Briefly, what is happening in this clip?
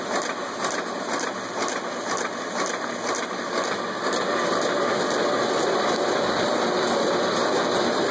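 Web-fed printing press and its folder running at speed, printing and folding book signatures: a loud, steady mechanical din with a fast, even clatter over it.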